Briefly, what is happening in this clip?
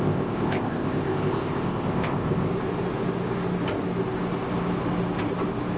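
Wide belt sander running with a steady hum.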